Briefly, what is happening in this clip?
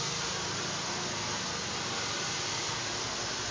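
Handheld hair dryer blowing steadily while hair is dried.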